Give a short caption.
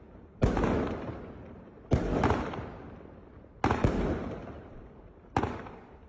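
A Gemstone Cobalt 1.3G barrage cake firing shot after shot.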